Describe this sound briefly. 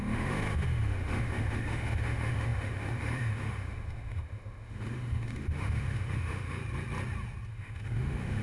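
Can-Am ATV engine revving up and down as the throttle is repeatedly opened and eased, with a few sharp knocks along the way.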